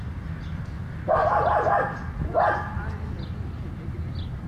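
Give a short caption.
A dog barking.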